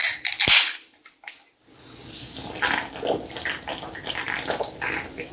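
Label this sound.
knocks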